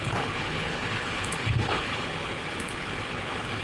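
A few faint, sharp computer mouse clicks, spaced irregularly over a low room hiss; they are the clicks of selecting a part in a 3D program.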